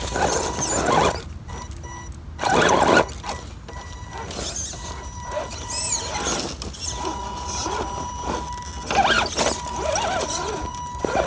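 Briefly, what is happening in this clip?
Axial SCX10 radio-controlled crawler's brushed 540 electric motor and gearbox whining in bursts that rise and fall with the throttle, with a steady high whine underneath. Its tyres and chassis clatter and scrape over loose rocks.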